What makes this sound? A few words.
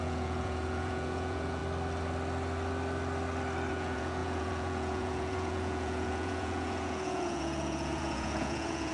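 tractor engine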